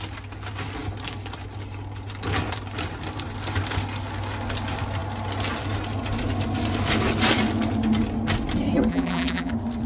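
Clear plastic packaging of a cross-stitch kit crinkling, with papers rustling, as hands rummage on a table and lift the kit out, an irregular crackling that gets busier toward the end.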